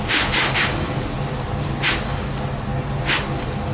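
Granulated sugar poured from a container into a glass bowl in short rushes: three quick pours just after the start, then single ones about two and three seconds in, over a steady low hum.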